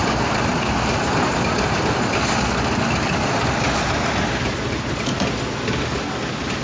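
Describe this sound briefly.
Construction machinery engine running steadily through a concrete roof-slab pour.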